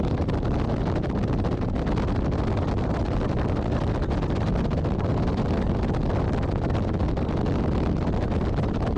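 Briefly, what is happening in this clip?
Motorcycle riding at a steady cruising speed: engine drone and road noise under heavy wind rush on the microphone, steady throughout with no change in speed.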